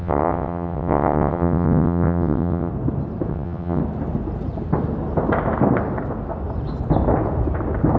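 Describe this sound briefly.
Distant gunfire in repeated bursts.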